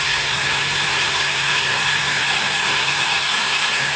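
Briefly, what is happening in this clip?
Drill running steadily, turning a PC seal cutter that trims the top of a valve guide on a cast-iron Ford FE 390 cylinder head, with a faint high whine that wavers slightly in pitch.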